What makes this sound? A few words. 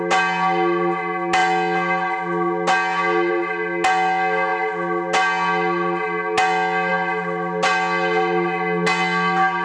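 church bell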